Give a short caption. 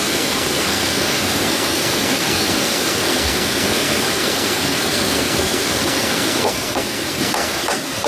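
A waterfall's steady rush.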